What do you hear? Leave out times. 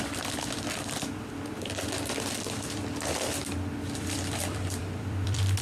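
Clear plastic sheeting crinkling faintly in irregular bursts as hands press and smooth it, with a soft half-cured resin sheet on it, down over an upturned bowl.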